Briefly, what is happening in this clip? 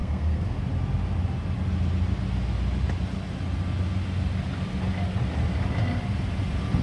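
Ford F-150 pickup's engine idling steadily with a low hum.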